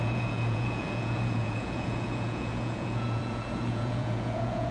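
R160 subway train pulling out of the station and running away down the track: a steady low rumble and rush of wheels on rail, with a thin high whine over it for the first few seconds.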